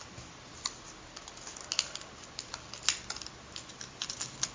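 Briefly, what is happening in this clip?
Paper crinkling and crackling in the fingers as a folded paper origami frog is creased: a scatter of faint, crisp little clicks.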